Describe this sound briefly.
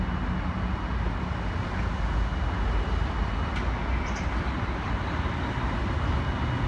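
Steady low rumble of idling fire-apparatus diesel engines mixed with street traffic noise.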